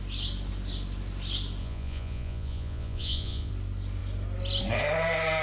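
A sheep bleats once, a loud wavering bleat of about a second near the end. Before it come a few short, high chirps from small birds.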